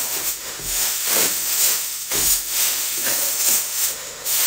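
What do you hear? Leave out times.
Dry straw being picked up by the handful and tossed over a shed floor, spread out as bedding: a run of short, dry rustling swishes.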